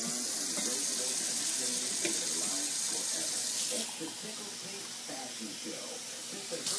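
Kitchen faucet running into a stainless steel sink and a glass measuring cup, cutting off about halfway through; running water starts again near the end.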